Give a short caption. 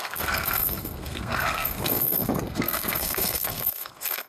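Heavy steel chain dragged over asphalt and concrete pavement, scraping and clinking link against link in an uneven rattle.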